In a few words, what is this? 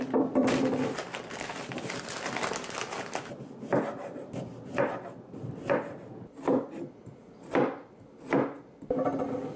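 knife on cutting board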